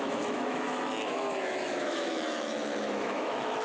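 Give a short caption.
A pack of street stock race cars running hard around a short oval, several engines at once.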